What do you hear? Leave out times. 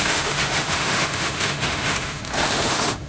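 A plastic-wrapped bale of pine shavings is handled and the loose shavings are shaken out and spread over a wooden pen floor.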